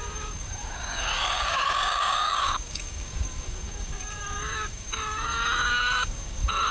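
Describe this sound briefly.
Chickens clucking and calling.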